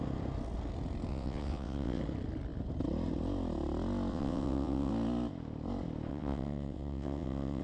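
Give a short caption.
Motocross bike engine heard close up from the rider's onboard camera, revving up and down over and over as it is ridden around a dirt track. A steady low rumble runs underneath.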